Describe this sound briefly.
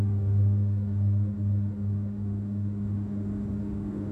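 Turboprop airliner's engine and propeller at takeoff power, heard from the cabin beside the propeller: a loud, steady drone with low humming tones.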